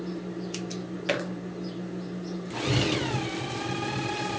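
Industrial straight-stitch sewing machine with its motor humming steadily, and a couple of scissor snips as loose threads are trimmed. About two and a half seconds in, the machine starts stitching: a whine that drops in pitch, then runs steadily.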